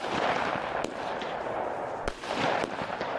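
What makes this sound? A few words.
fireworks cake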